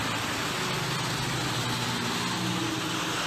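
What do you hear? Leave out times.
Steady outdoor background hiss with a faint low hum underneath.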